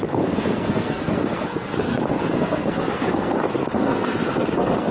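Wind buffeting the microphone in irregular gusts, over the rushing noise of a fast motor rescue boat and its wake passing on choppy water.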